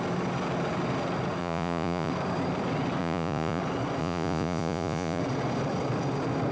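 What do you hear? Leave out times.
Airbus Helicopters H225M Caracal twin-turbine military helicopter flying low and close. Its rotors make a loud, steady drone, with a thin high whine over it.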